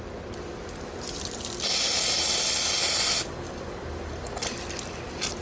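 Pressure being released from pool return plumbing through a pressure-test rig's valve: a loud spraying hiss about one and a half seconds in that lasts about a second and a half and cuts off sharply, venting the 10 PSI held in the return lines.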